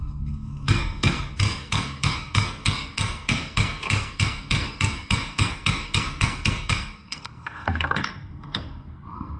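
Hammer tapping on metal at a motorcycle's shifter linkage: a rapid, even run of ringing metallic taps, about four a second for some six seconds, then a few more single strikes near the end.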